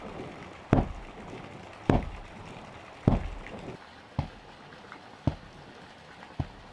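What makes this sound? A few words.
earth tamper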